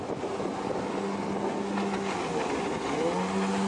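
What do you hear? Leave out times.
Jet ski engine running at speed, a steady drone over a noisy hiss.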